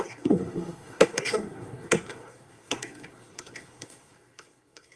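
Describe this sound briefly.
Kitchen knife cutting a cucumber on a wooden cutting board.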